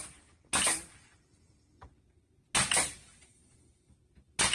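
Pneumatic nail gun firing four times, each shot a sharp crack with a short tail, driving nails through PVC brick moulding. The first two shots come close together, the next two about two seconds apart.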